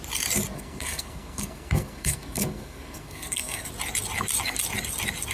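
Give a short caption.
Spoon stirring and mashing miso paste into vinegar in a ceramic bowl.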